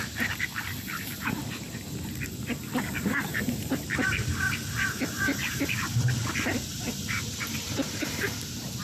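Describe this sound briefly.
A feeding flock of mallards and American black ducks calling and quacking on and off, with geese honking now and then and many short clicks among the calls.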